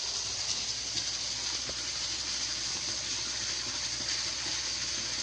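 Steady hiss of moving water in a koi holding tank, with a low hum underneath and a few faint ticks of small splashes.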